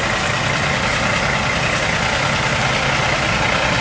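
Semi-truck diesel engine idling steadily, an even low hum that does not change.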